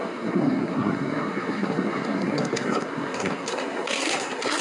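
Steady wind and sea noise, with wind buffeting the microphone. About four seconds in, a quick cluster of knocks and rustles as the akule is lowered into a plastic bucket.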